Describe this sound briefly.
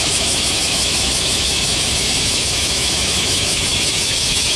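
Cicadas shrilling in a steady, high-pitched pulsing chorus, over a low rumble from the diesel engines of a JR Shikoku 2000-series express railcar running at the station.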